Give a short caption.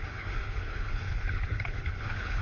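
Wind buffeting a GoPro's microphone as a low rumble, while skis hiss and scrape steadily over packed snow on a downhill run.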